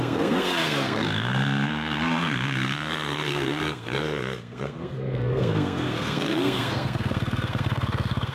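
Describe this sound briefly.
Honda CRF450 four-stroke motocross bike ridden hard round a dirt track, its engine revving up and dropping back again and again as the rider accelerates, shifts and backs off for jumps.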